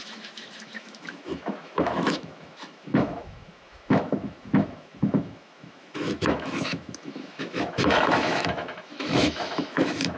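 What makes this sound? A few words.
running water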